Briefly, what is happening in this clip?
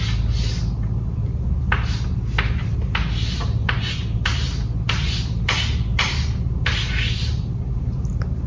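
Chalk on a chalkboard: letters rubbed off by hand.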